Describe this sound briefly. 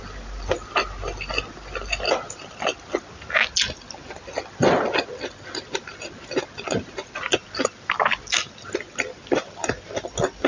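Close-miked chewing of a mouthful of humba, soy-braised pork, and rice eaten by hand: a stream of soft, irregular clicks from the mouth, with a few louder bites.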